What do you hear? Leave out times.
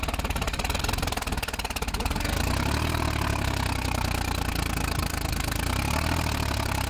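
Diesel tractor engines working hard as cage-wheeled tractors churn through deep, flooded paddy mud. The engine sound changes abruptly several times where clips are cut together.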